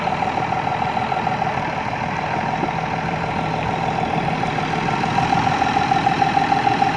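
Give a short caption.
A tractor's diesel engine idling steadily, with a fast, even pulsing beat.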